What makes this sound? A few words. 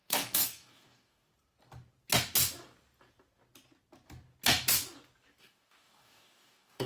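nail gun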